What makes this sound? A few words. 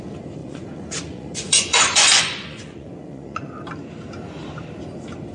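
metal clanking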